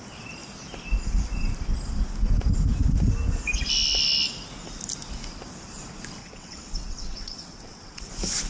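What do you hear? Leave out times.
Kayak paddling on calm water: quiet paddle strokes and water movement.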